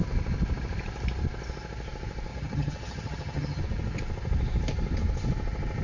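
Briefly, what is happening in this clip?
Motorboat engine running steadily, a continuous low rumble, with a few faint clicks over it.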